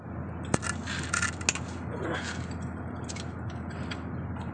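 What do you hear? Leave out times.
Hand tools clinking and knocking against metal bolts and brackets while a starter motor is being unbolted: sharp, irregular clicks with pauses between them.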